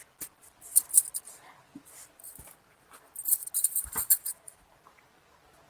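Handling noise of a phone held over a paper notebook: short bursts of crisp crackling rustle about a second in and again around four seconds in, with faint quiet between.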